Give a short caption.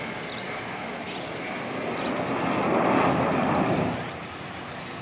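Fighter jet flying past overhead.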